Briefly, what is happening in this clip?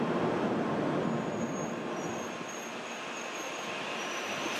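Tokaido Shinkansen train moving slowly along the platform.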